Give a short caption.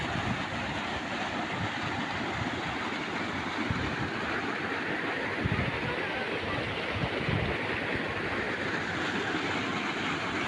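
Water pouring through a gap in a small stone weir into a creek: a loud, steady rush of churning whitewater.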